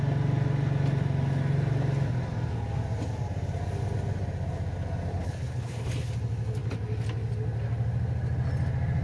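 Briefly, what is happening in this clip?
Kawasaki Teryx4 side-by-side's V-twin engine running as it drives along a wooded trail.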